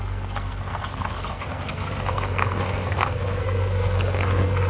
Sound effects > Vehicles
electric vehicle driving by
car, electricvehicle, ev